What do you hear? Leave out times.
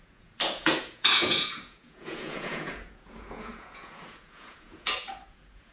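Irregular light clicks and plastic clatter of spoke covers being pressed and wrapped onto a dirt bike wheel's metal spokes by hand.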